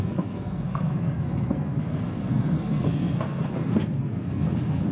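Small vintage steam train rolling past on rails: a steady low rumble with irregular clicks and knocks of the wheels running over the track.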